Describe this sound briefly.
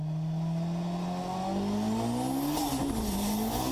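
Three car sounds in a row. First a drift car does a burnout, its engine held at high revs while the tyres squeal. After a brief drop, a Nissan 350Z's V6 revs and pulls in several rising and falling sweeps. In the last part, a car's engine pulls hard at full throttle, heard from inside the cabin, its pitch climbing steadily with speed.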